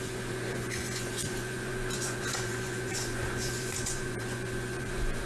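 Light clicks and soft rustles of glossy trading cards being slid and flipped by hand, over a steady electrical hum.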